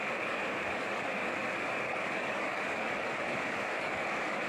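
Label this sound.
river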